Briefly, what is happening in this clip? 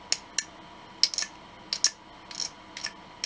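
Hobby knife blade edge scraped along a plastic model-kit part to smooth it off, in short scraping strokes.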